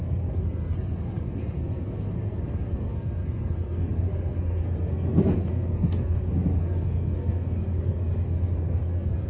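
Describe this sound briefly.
Running noise heard inside the passenger cabin of a JR Central 383 series limited express electric train: a steady low rumble.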